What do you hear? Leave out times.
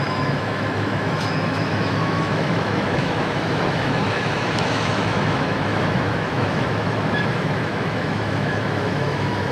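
Tatra T6A5 tram running, a steady rumble under the electric traction whine.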